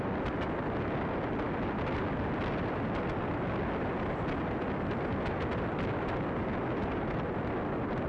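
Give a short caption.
Wind buffeting the microphone of a camera on a moving motorbike, a loud steady rumble, with the bike's engine and road noise blended underneath.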